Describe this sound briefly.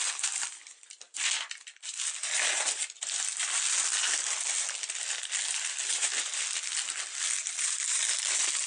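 Plastic mailer bag and foam packing wrap crinkling and rustling as a parcel is cut open and its contents pulled out, loud and uneven with a few short pauses.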